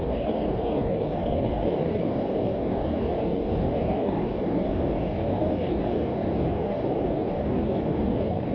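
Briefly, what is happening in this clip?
Wind rumbling on a body-worn camera's microphone high up on a building: a steady low rumble.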